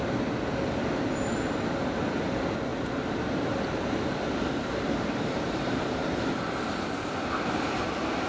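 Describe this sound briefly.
Container freight train passing at speed, its wagons' wheels clattering over the rails in a dense, rapid rhythm.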